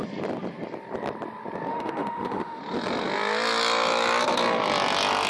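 Hyundai Genesis 5.0 R-Spec's V8 engine under power in a drift, its note growing louder and strong about two and a half seconds in and holding at high revs with slight rises in pitch. Before that, gusts of wind buffet the microphone.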